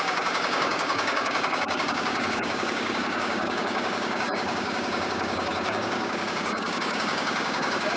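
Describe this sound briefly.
A concrete mixer's engine running steadily with a rapid, even beat.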